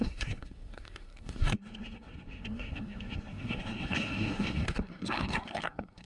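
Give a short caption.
Handling noise on a waterproof action camera: knocks and clicks against the case.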